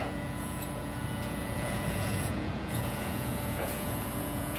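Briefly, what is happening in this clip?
Flatbed tow truck's engine running steadily to drive its hydraulic winch while the car is pulled up the tilted bed. Several sharp clanks and knocks come through as the car shifts over the curb and onto the bed.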